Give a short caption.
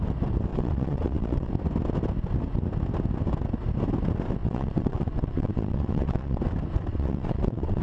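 Kawasaki KLR650 single-cylinder motorcycle riding at road speed, its engine and wind making a steady low rumble, with wind buffeting a helmet-mounted camera's microphone.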